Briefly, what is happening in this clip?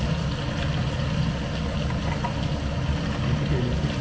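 Steak sizzling in frying pans on a gas hob, over a steady mechanical hum.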